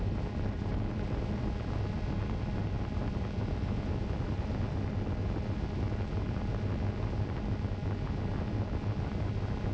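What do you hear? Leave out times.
Multirotor drone's motors and propellers humming steadily in flight, a continuous low buzz that holds an even pitch.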